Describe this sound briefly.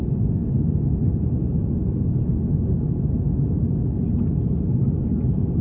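Steady cabin noise inside an Airbus A330-900neo climbing out after takeoff: its Rolls-Royce Trent 7000 engines and the rushing air heard together as an even, low rumble.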